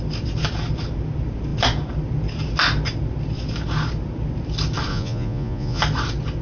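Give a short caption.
Kitchen knife dicing vegetables on a cutting board.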